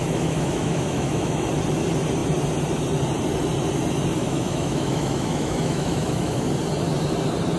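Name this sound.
aircraft engine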